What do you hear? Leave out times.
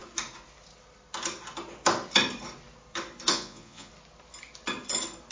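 Irregular light metallic clinks and ticks of a wrench and brake-line fitting being worked onto the rubber brake hose of a front disc-brake caliper.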